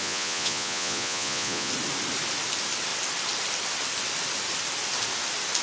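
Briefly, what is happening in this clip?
Steady heavy summer rain falling on leaves and ground, an even hiss with scattered drip ticks.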